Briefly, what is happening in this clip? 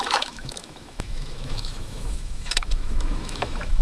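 A small largemouth bass is let go over the side of a kayak.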